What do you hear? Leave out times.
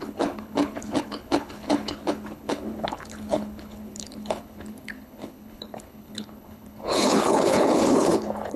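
Close-miked eating: crunchy chewing of cubed radish kimchi (kkakdugi).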